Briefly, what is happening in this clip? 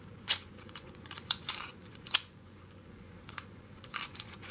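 A stainless steel disc padlock and its tubular key being handled: scattered light metal clicks and taps as the key and lock knock together.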